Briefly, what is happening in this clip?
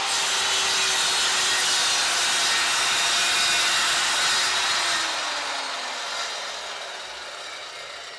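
Handheld electric circular saw switched on and cutting through a board at full speed.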